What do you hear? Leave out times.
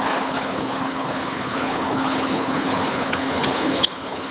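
Metal spoon and fork clinking and scraping on a plate now and then, over a steady mechanical hum.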